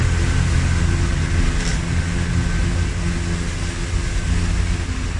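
Ryobi 40V brushless cordless push lawn mower running steadily while cutting grass: an even hum over a low rumble.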